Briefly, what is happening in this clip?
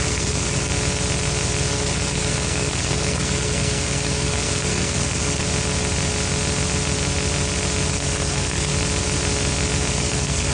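Steady hiss with a low electrical hum and several faint steady tones underneath, unchanging throughout and with no other sound: the noise floor of a silent film transfer.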